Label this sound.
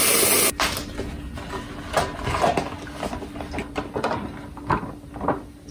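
water tap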